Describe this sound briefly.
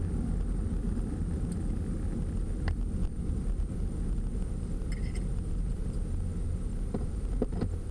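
Van driving along a road, heard from inside the cabin: a steady low road and engine rumble with a few light clicks.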